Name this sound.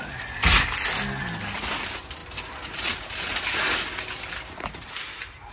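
plastic packaging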